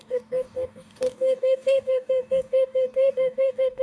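A small furry toy animal squeaking: a quick, even run of short high-pitched squeaks, about five or six a second.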